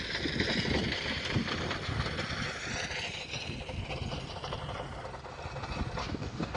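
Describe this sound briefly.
Farm tractor engine running while pulling a beet-hoe cultivator through the field, swelling and fading several times as it moves past.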